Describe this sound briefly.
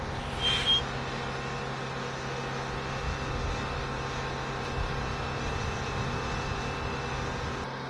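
Flight-line ground support equipment running with a steady, unchanging engine hum.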